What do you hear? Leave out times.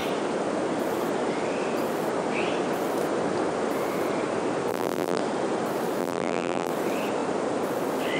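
Steady rushing of wind through pine trees, with short bird chirps and calls scattered throughout.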